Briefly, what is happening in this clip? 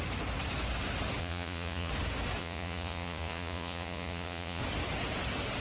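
Steady heavy rain from a tropical storm, with a low, uneven rumble underneath.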